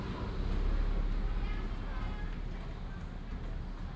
Nanxing St., Beipu Township, 新竹縣 - In the shop street
In the shop street, Tourists, The store is finishing the cleaning, Binaural recordings, Sony PCM D100+ Soundman OKM II
24 September 2017, 18:41